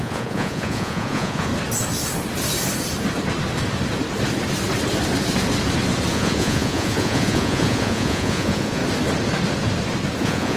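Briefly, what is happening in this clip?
Freight cars of a long train rolling past close by: steady rumble and clickety-clack of steel wheels over the rail joints, with brief high-pitched wheel squeals a few times.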